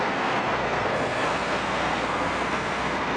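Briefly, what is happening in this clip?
A Cabo 45 Express sport-fishing boat's diesel engines running under way: a steady low hum under loud rushing wind and water noise.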